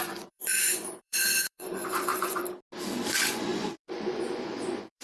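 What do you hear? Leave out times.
Dry lentils, chillies and curry leaves rattling as they are poured into a pan and stirred with a wooden spatula, in short separate bursts.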